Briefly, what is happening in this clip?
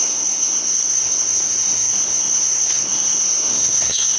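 Insects in the forest: one high, steady buzzing drone runs throughout.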